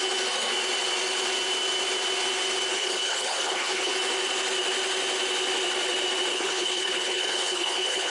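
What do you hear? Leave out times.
Milwaukee sectional drain machine running, spinning 5/8-inch cable down a floor drain, with a steady high whine over the motor's hum.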